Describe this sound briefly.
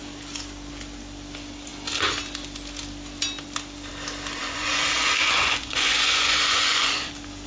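A heavy forged cleaver-style kitchen knife cutting through a cigarette pack on a wooden board: irregular crunching and crinkling as the blade crushes the pack's card, foil and cigarettes, with sharp knocks where the edge meets the board.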